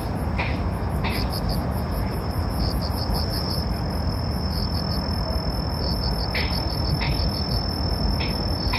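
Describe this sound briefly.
Insects singing: a high trill that comes and goes in bouts, over a steady, faster-pulsing and even higher trill.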